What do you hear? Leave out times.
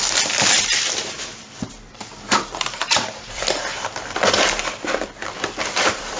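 Plastic wrap crinkling and tearing as a trading-card box is opened.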